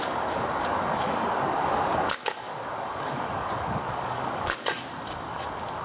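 Pneumatic brad nailer firing straight brads through wooden lattice strips into the frame, twice, about two and a half seconds apart. Each shot is a sharp snap followed at once by a smaller click.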